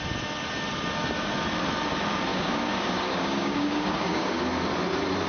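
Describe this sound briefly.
NS 1700-class electric locomotive pulling away with a train of double-deck coaches: its chopper-controlled traction motors give a whine of several tones that slowly rise in pitch as it gathers speed, over the rumble of the train.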